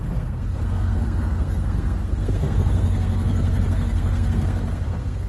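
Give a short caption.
Small fishing boat's motor running steadily under way, a low drone with the rush of wind and water over it.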